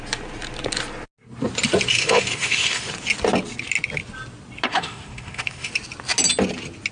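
Metal buckle hardware of a Tanaka seat belt harness clinking and rattling as its webbing straps are handled, with scattered taps and knocks.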